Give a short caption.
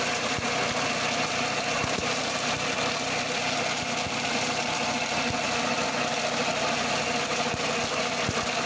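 Mini tractor engine running steadily while driving a sugarcane de-trashing attachment, whose spinning drums strip dry leaves from the cane. A dense rattle and clatter of the machine sits over the steady engine note.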